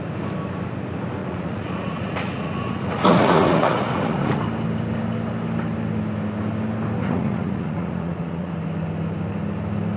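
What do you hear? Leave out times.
Komatsu PC2000 hydraulic excavator's big V12 diesel drones steadily as it works.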